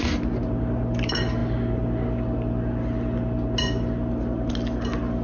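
Kitchen background: a steady low appliance hum, with a few light clinks of dishes or utensils, one of them ringing briefly.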